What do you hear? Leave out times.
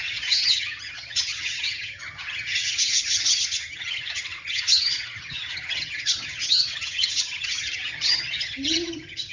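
Cockatiels chirping and squawking without pause.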